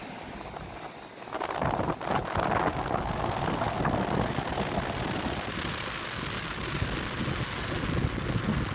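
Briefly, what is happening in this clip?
Sea surf washing onto a sandy beach under gusty wind that buffets the microphone.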